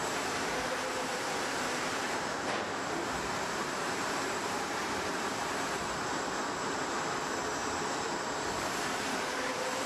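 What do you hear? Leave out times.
Large-format UV flatbed printer running as it prints: a steady mechanical noise.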